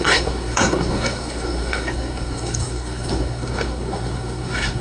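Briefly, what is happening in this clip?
Kitchen utensils clattering against cookware.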